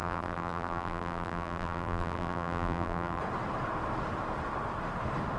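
Steady road and engine noise of a car driving, picked up by a dashcam inside the cabin.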